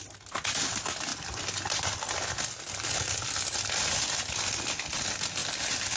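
Card slipcover being slid off a plastic Blu-ray keep case: a few sharp clicks and taps of handling in the first two seconds, then a steady rubbing rustle of card against plastic.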